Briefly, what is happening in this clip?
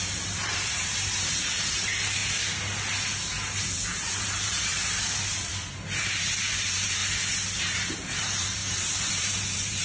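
A steady high hiss and a low even hum run throughout, with faint scattered rustles and clicks from hands handling wires and a microswitch inside an electric valve actuator's terminal compartment.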